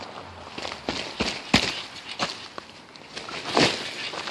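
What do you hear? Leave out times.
Footsteps crunching through snow and ice underfoot, a string of irregular sharp crunches and crackles.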